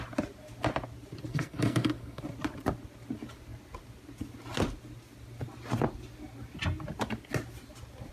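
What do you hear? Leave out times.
Clear plastic Sterilite storage tub lids being handled and pressed shut by hand: a string of irregular plastic clicks and knocks.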